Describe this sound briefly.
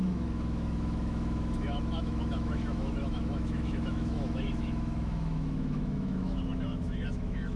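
Cammed 5.3-litre LS V8 with a BTR Stage 4 truck cam, heard from inside the cab while accelerating and driving.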